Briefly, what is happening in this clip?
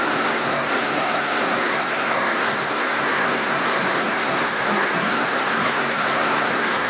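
Heavy rain falling steadily, with a few sharper drop hits here and there.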